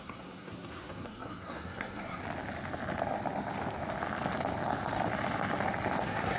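Footsteps crunching along a trail: a dense crackle of small clicks that grows steadily louder.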